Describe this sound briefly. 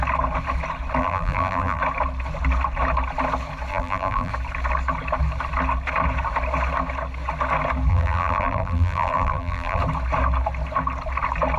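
Water rushing and splashing along the hull of a small sailing dory under way through choppy water, a steady wash with a deep rumble underneath.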